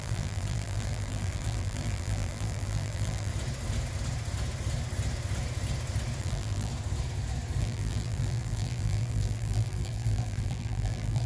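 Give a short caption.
Chevrolet 396 big-block V8 idling steadily, started up with fresh transmission fluid to check the reinstalled transmission.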